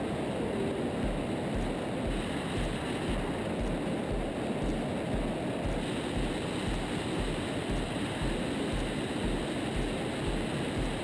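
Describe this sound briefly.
Steady in-flight noise of an Aeroprakt A22 Foxbat light aircraft: engine and propeller drone under heavy wind rush on the microphone.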